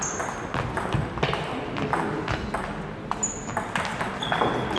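Table tennis rally: the ball clicking off the bats and bouncing on the table in quick, irregular succession, with a few short high squeaks of shoes on the court floor.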